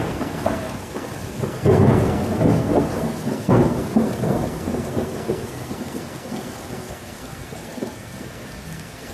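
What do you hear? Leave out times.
Thunderstorm.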